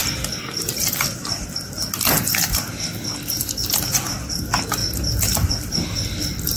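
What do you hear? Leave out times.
A hand squeezing and working thick rice-flour and grated-potato batter in a stainless-steel bowl, with faint, irregular wet squelches and light clicks.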